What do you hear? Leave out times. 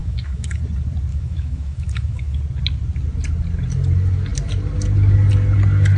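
A person chewing raw calamondins, peel and all, with short mouth clicks scattered throughout.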